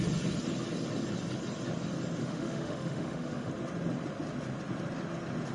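A washing-machine universal motor, with a heavy aluminium drum on its shaft, running steadily off a lead-acid battery: an even whir at constant speed.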